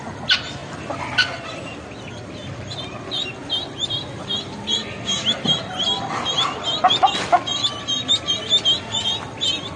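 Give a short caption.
Chickens clucking softly.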